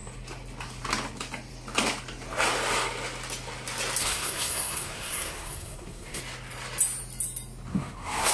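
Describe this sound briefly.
Dry cat kibble rattling into a stainless steel bowl, with plastic pet-food bags crinkling and rustling as they are opened and handled.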